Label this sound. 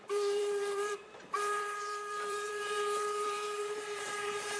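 steam whistle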